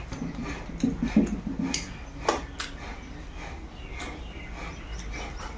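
Close mouth sounds of eating by hand: wet chewing and lip smacking. A few sharp smacks come as the fingers are sucked clean, the loudest a little under two and a half seconds in.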